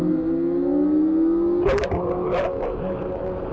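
Kawasaki Ninja sport bike engine accelerating hard, its pitch rising steadily, then crackling twice about one and a half and two and a half seconds in as the KTRC traction control cuts power when the rear tyre slips, after which the revs hold level.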